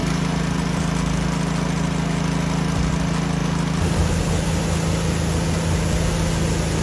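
Pressure washer running with a steady motor hum under the hiss of high-pressure water. The upturned rotary surface cleaner's spinning jets are spraying the underside of a pickup truck.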